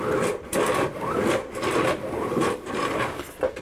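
Bissell Sturdy Sweep manual carpet sweeper pushed back and forth over carpet: its brush roll and gears whir and rattle. The sound swells and fades with each quick stroke. It is a bit noisy.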